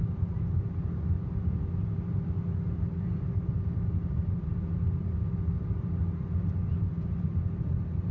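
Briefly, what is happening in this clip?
Steady low drone of a Boeing airliner's cabin in flight on descent: engine and airflow noise, with a faint steady hum over it.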